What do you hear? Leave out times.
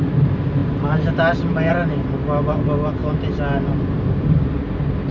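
Steady low road and engine rumble heard from inside a moving vehicle in slow city traffic.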